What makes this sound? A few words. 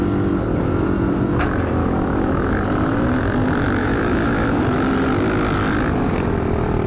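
motorcycle engine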